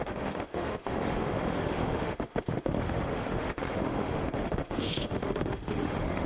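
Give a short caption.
Tile-laying work on a cement-mortar floor.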